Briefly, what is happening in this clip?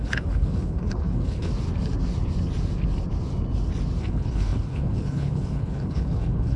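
Steady low rumble of wind buffeting the camera microphone, with faint scattered light ticks.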